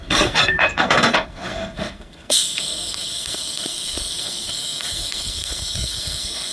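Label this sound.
TIG welder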